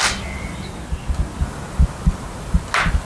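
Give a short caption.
Steel kebab skewers clicking and scraping as pieces of raw lamb fat are pushed onto them: three sharp clicks with soft low knocks in between.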